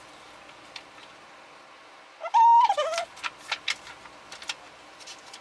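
Objects being rummaged through, with scattered small clicks and knocks. About two and a half seconds in there is a brief high-pitched vocal sound that rises, holds, then drops lower.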